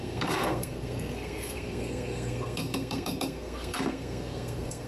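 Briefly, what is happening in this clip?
Kitchen utensils knocking and scraping on a wooden cutting board and plate while butter is worked with a spatula and knife.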